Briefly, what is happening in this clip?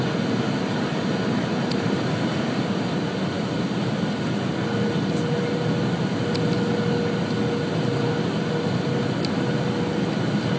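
Airliner cabin noise on approach to landing: a steady rush of engines and airflow.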